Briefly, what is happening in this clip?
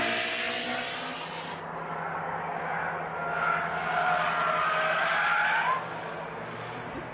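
Car tyres skidding and squealing as track cars corner hard.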